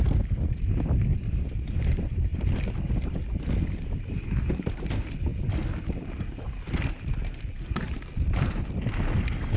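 Wind buffeting the microphone while riding a mountain bike, with a low rumble and frequent sharp knocks and rattles from the bike.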